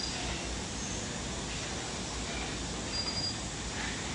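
Steady background rumble and hiss of workshop room noise, with three faint, short high-pitched tones.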